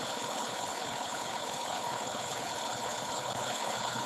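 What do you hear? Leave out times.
Metal lathe running, its tool cutting a spinning steel clutch-housing disc with a steady whine.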